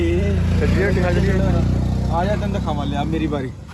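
A motor vehicle's engine running close by: a low, steady hum that dies away near the end, heard under people talking.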